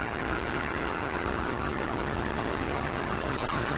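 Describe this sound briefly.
A Humvee's diesel engine running steadily.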